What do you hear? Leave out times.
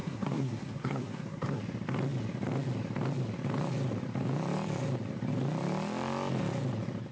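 2009 Triumph Speedmaster's 865 cc parallel-twin running through stock pipes with bored-out baffles, revved up and down several times.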